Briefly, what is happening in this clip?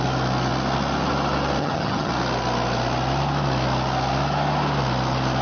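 Mahindra tractor's diesel engine running steadily as the cage-wheeled tractor puddles a flooded paddy field.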